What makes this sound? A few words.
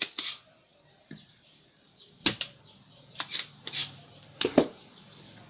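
hand tools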